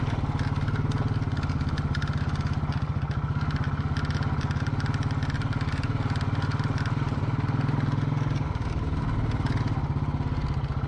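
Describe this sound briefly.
Motorcycle engine running steadily on the move, with road and wind noise. The engine note changes a few times.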